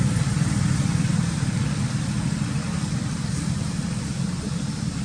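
Steady low rumble, easing off slightly toward the end.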